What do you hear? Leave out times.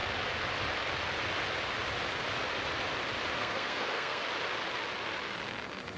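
Fireworks display.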